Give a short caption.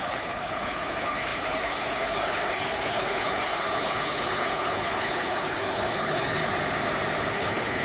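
Electric locomotive and its passenger coaches running past on the rails.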